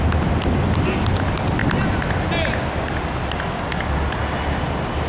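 Players' voices calling briefly across an open cricket ground, loudest near the start, over a steady low rumble, with scattered light clicks.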